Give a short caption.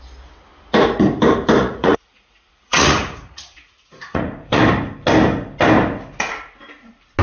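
Hand-hammer blows and knocks on a wooden door frame and old mud-plaster wall, irregular and in quick clusters, with some scraping, as the wall is broken back to enlarge the doorway.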